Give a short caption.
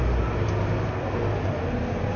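Inside a moving Scania K230UB bus: the Scania DC9 diesel running under load, with the ZF Ecomat automatic gearbox howling at a pitch that rises and falls as the bus speeds up and slows.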